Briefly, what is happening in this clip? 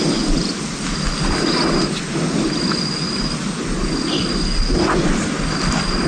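An insect calling.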